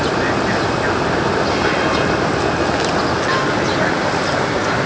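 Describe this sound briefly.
Steady outdoor city ambience: a low, even rumble and hiss of distant traffic and river, with a few faint scattered ticks.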